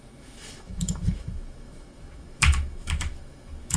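A few keystrokes on a computer keyboard: short clicks in small clusters about a second in, near three seconds and again near the end.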